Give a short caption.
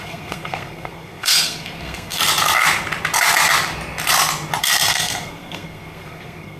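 Hard plastic candy-toy wheel capsules handled and pried open: sharp plastic clicks and snaps between stretches of scraping and rattling, with the candy-coated chocolates shifting inside the clear shells.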